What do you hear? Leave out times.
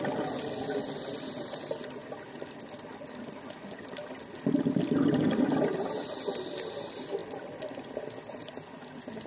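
Scuba diver breathing through a regulator.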